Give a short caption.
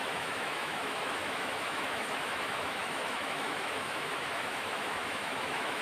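Heavy rain falling on corrugated tin roofs, a steady dense hiss of drops on metal, with water pouring off the eaves.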